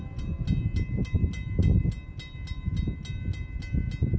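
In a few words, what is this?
bell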